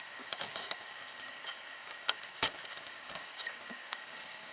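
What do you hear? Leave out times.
Scattered clicks and knocks from hands working the plastic chassis and main circuit board of a Sony SL-5000 Betamax VCR as the board is raised, over a steady faint high whine.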